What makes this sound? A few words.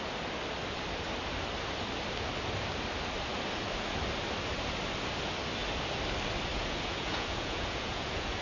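forest ambience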